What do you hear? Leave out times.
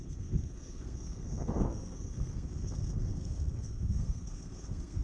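Wind on the microphone and water slapping against an inflatable boat.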